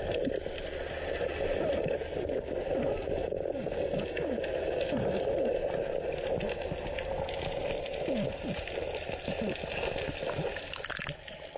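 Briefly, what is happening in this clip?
Water gurgling and bubbling as heard underwater.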